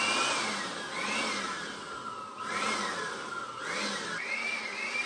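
Handheld electric air blower switched on and running: a rush of air with a motor whine that rises and falls again and again.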